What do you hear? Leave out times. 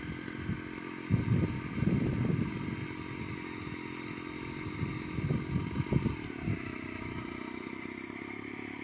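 Small engine of a Tratorito walk-behind mini tiller running steadily while the tiller works the soil.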